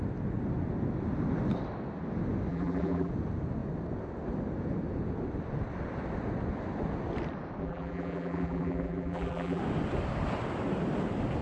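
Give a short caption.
Whitewater rapids rushing around a kayak running them, a steady, loud rush of water.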